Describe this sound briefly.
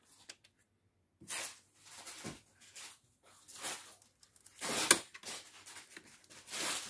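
Paper label roll and its backing being handled and threaded through the media guides of a Zebra ZD621 label printer: irregular rustling and crinkling with small plastic clicks and knocks.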